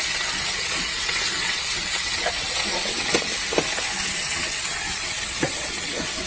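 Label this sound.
frying food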